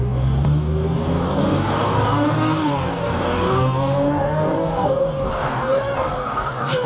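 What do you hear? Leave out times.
Car engine revving with tyres squealing in a skid.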